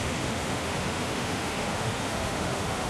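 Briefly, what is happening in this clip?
Steady rushing of a muddy flash flood pouring across open ground.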